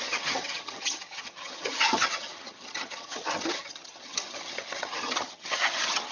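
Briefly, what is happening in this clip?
Plastic wrapping crinkling and rustling, with cardboard and styrofoam packing scraping and knocking, as a boxed speaker system is unpacked by hand.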